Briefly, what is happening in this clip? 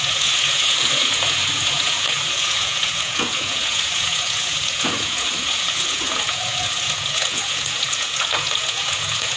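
Sliced onions sizzling in hot oil in a metal pot, stirred with a spoon, with scattered sharp clicks over a steady hiss. The onions are being fried until they just turn pink.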